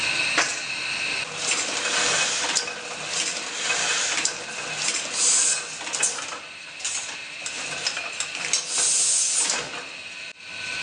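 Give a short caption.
Printing press running: rollers turning and the mechanism clattering.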